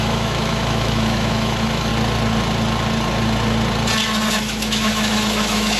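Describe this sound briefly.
Zenoah SR110 self-propelled 11-horsepower engine chipper-shredder running steadily.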